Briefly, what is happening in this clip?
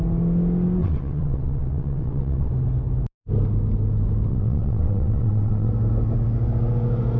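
Modified Subaru WRX's turbocharged flat-four, fitted with an aftermarket catback exhaust, heard from inside the cabin while cruising: a steady engine drone that slowly rises in pitch as the car gathers speed, dips briefly and changes pitch at gear changes.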